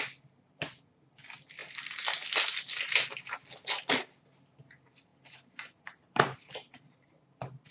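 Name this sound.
card pack wrapper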